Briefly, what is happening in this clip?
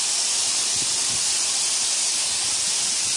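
Artificial waterfall pouring in a sheet over a stone wall into a rocky pool: a steady rushing of falling water that slowly gets a little quieter.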